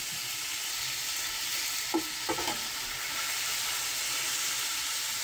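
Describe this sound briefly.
Potato pieces sizzling as they fry in a pan of oil over a wood fire, the sizzle growing slowly louder. A handful of sharp clicks break in.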